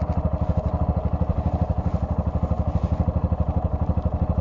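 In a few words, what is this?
motorcycle engine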